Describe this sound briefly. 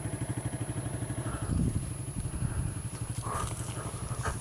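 Honda CRF dirt bike's single-cylinder four-stroke engine running steadily at low revs as the bike rolls along a gravel track.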